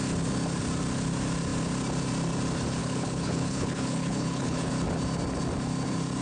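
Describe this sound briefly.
MasterCraft X2 ski boat's inboard engine running steadily at towing speed, with the hiss of rushing wake water.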